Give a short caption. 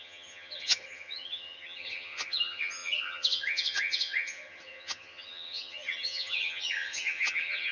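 A cricket chirping in a regular series of short high chirps.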